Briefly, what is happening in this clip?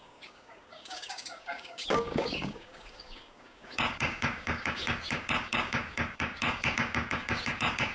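Small hammer tapping a thin wooden stick post down into sand.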